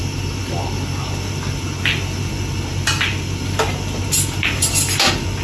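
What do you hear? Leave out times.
Snooker cue and balls clicking: a few light clicks.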